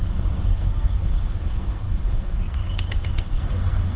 Eurasian Blackcap singing into a thicket, Dunnock and Yellowhammer singing into the fields.
Courcelles, Belgium, 3 June 2018